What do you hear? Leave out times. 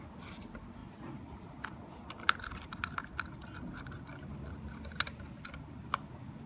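Irregular light clicks and rattles of small toy parts handled by hand: a First Gear diecast rear-loader garbage truck model with its miniature cart and crate being loaded and tipped.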